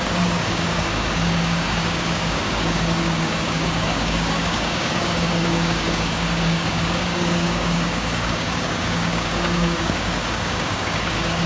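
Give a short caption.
Concrete mixer truck running as concrete is poured into a tram track bed, with a steady low machine hum that drops out briefly now and then over a constant rushing noise.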